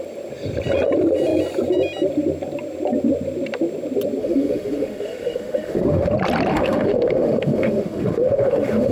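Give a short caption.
Scuba regulator breathing heard underwater.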